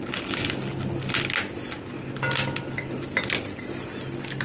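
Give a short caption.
Scored pomegranate being gently pulled apart by hand, with a few loosened arils dropping into a glass bowl as scattered small clicks, about five in all.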